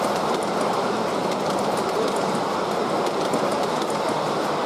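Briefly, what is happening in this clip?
G scale model passenger cars rolling past on the track, a steady rolling rumble with light, rapid clicking of the wheels over the rail joints.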